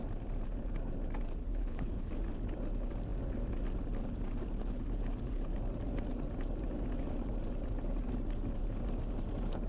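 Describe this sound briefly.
Steady heavy wind rumble on a bike-mounted camera's microphone while a mountain bike rolls over dirt and gravel track, with scattered knocks and rattles as it goes over bumps.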